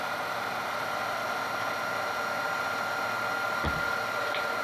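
Milling machine driving a rebuilt Denso alternator on a bench test: a steady running hiss and hum with a steady high whine over it, the alternator charging at about 14 volts and 20 amps. A single sharp click about three and a half seconds in.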